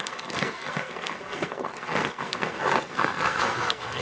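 A hand rummaging through loose-fill foam packing peanuts in a cardboard box: an irregular rustling and crackling of foam pieces rubbing on each other and on the cardboard.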